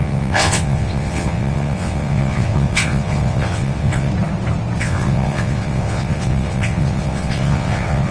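A ladle stirring shrimp and squash in a stainless steel pot, knocking against the pot now and then, with one louder clank about half a second in and a sharper one about two and a half seconds in, over a steady low hum.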